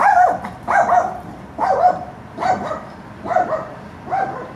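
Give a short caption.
A dog barking.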